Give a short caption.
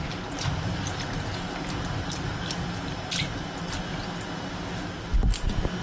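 Hands working pickleweed stems in a bowl of water: small splashes and drips, with scattered light clicks and snaps as branches are pulled off the stems.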